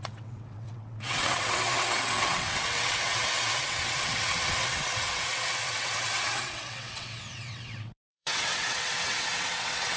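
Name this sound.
pole saw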